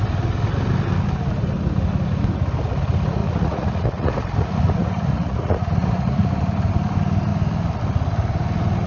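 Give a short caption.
KTM 690 Duke R's single-cylinder engine running steadily at low speed, heard from the bike as it rides slowly through a course of cones.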